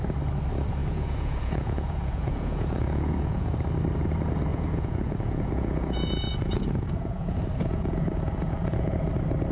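Piper Cherokee's engine idling with the propeller turning, heard inside the cabin as the plane rolls out after landing. A short high beep sounds about two-thirds of the way through.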